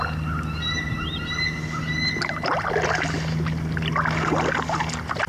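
Bald eagles calling to each other in thin, high whistled notes, over a few small splashes of water at the kayak.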